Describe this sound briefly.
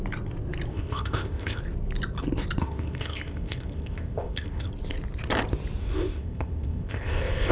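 Close-miked chewing of mutton curry and rice: a dense run of wet smacks and small mouth clicks, with some crunching.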